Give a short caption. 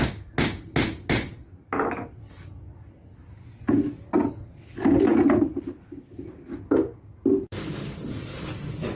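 Hand-tool blows on bamboo and wood while a bamboo beehive frame is being built.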